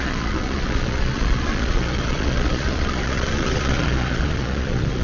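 Low, steady rumble of street traffic, with a vehicle's engine growing louder a little past the middle.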